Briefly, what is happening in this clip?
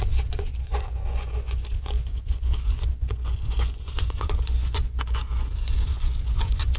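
Scattered light clicks and taps as a thin aluminium laptop screen bezel is pried and worked loose from the display lid, over a steady low hum.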